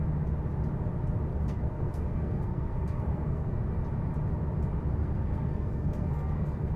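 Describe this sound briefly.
Interior running noise of a JR East E259 series Narita Express train moving at speed: a steady low rumble and hum with a few faint scattered ticks.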